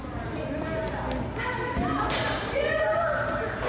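Echoing chatter of children's voices in a large indoor hall, with a thump about two seconds in, then a loud, high-pitched child's shout lasting about a second.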